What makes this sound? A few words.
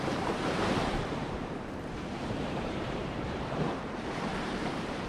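surf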